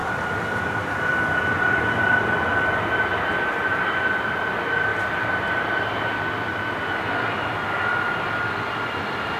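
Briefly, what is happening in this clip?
Boeing 757 jet airliner on approach with its landing gear down, its jet engines giving a steady roar with a high whine.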